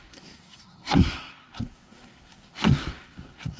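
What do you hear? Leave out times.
Axe chopping into a fallen log.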